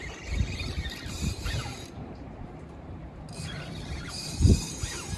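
Spinning reel cranked in two short spells while a hooked fish pulls against the rod, its gears and drag giving a mechanical whirring and clicking. A dull thump about three-quarters of the way through.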